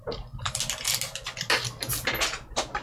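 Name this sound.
clicking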